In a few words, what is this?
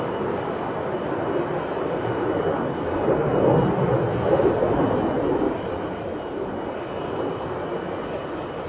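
jet engine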